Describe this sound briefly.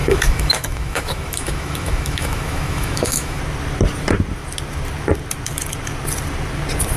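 Plastic packaging handled close to the microphone: irregular clicks, taps and crinkles from plastic slime tubs, their lids and a small plastic bag being opened, over a steady low hum.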